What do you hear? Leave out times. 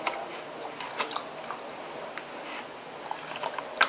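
Close-mouthed chewing and crunching of a batter-fried rib. Faint clicks come early.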